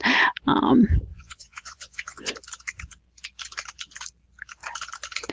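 Computer keyboard typing: a run of quick, light keystrokes lasting about four seconds.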